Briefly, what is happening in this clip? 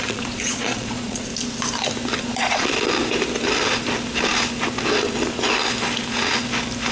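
A person chewing and crunching humidifier frost snowballs.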